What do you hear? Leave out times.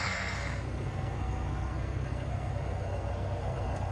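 Tarragon light aircraft's UL Power engine turning a DUC Cobra constant-speed propeller at high RPM during a ground test run, a steady engine-and-propeller drone.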